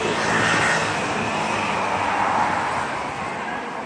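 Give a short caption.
City street traffic.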